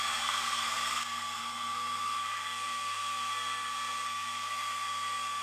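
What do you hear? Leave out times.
Milling machine spindle spinning up with a rising whine.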